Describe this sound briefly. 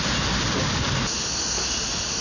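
Steady outdoor background noise, like wind and distant rumble.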